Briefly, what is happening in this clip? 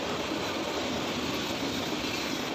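Dolanchampa Express passenger coaches passing close by at speed: a steady, loud rush of wheel and rail noise.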